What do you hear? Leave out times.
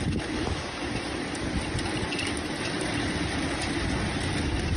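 Steady heavy rain.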